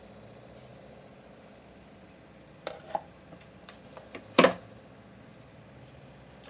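A few light clicks and knocks, then one sharp knock, as a plastic pouring pitcher and spatula are set down on the work surface.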